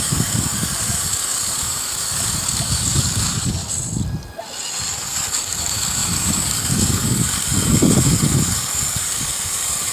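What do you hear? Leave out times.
RC model wheel loader (Bruder CAT) running.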